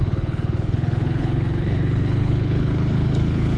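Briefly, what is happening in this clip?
Junak M12 Vintage 125 cc single-cylinder engine running under way, its pitch rising and falling.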